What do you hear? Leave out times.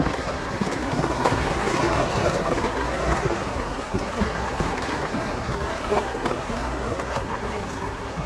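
Sea waves washing against shore rocks.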